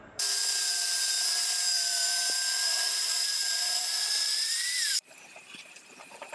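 Bosch handheld circular saw running through a long pine board: a loud, steady whine that starts abruptly about half a second in, rises slightly in pitch just before it cuts off near five seconds. After it, quieter knocking and rattling of wooden boards being handled.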